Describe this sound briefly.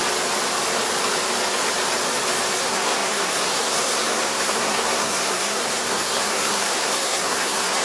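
Four-row rice combine harvester running as it cuts heavily lodged rice.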